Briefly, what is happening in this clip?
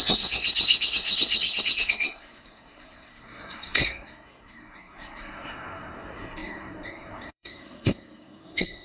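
Lovebirds calling: short, shrill, high-pitched calls come in irregular bursts.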